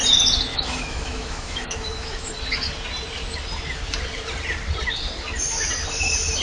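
Songbirds chirping from the bankside trees, a cluster of calls at the start and again near the end, over the steady low swish of the electric narrowboat's propeller moving water.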